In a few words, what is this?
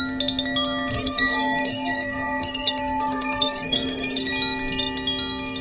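wind chime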